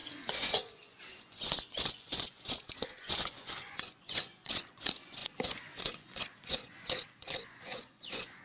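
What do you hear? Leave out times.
Fish being scaled in a stainless-steel bowl.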